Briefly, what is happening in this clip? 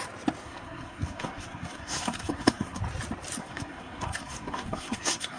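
Close-up eating sounds: chewing and lip smacking, with fingers mixing rice on a steel plate, a steady string of short wet clicks.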